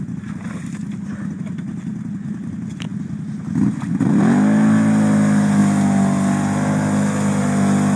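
Can-Am Outlander 1000's V-twin through a Two Brothers aftermarket exhaust, idling with a low rumble, then revved up about four seconds in and held at high revs as the bogged quad's wheels spin in deep mud.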